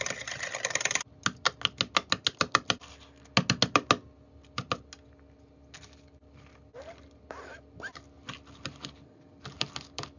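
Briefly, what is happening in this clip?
Spoon clicking and scraping rapidly against a bowl while a soft tofu and chopped-vegetable filling is stirred, in bursts of fast mixing with short pauses.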